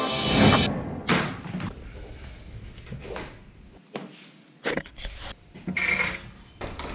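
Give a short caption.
A string of knocks and clunks from handling things at home: a bunch of metal keys jingling as they are picked up off a glass table.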